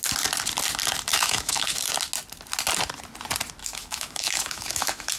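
Foil wrapper of a Pokémon trading-card booster pack crinkling and tearing as it is opened and the cards are pulled out, a run of irregular crackles.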